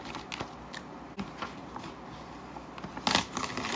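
Light clicks and taps of a marker being handled and uncapped, then a short burst of paper rustling about three seconds in as a sheet of printer paper is picked up and handled.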